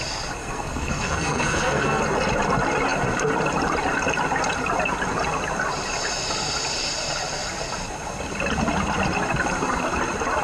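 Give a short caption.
Scuba diver breathing through a regulator, heard underwater.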